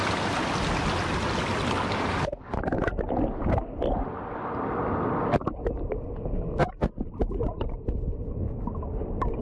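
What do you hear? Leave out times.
Loud rushing, splashing water at the surface of a stream.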